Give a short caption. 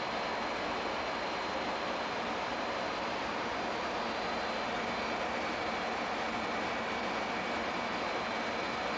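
Fokker 100 jetliner cockpit noise in flight: a steady, even rush of air and machinery with a thin high whine held over it.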